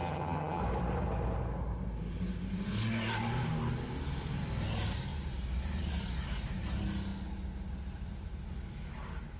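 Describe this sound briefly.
Sports car accelerating hard alongside.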